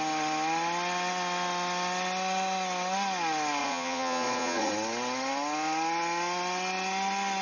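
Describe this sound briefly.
Two-stroke chainsaw running at high revs, starting suddenly. Its pitch drops and recovers several times, as the engine is loaded down in a cut through wood.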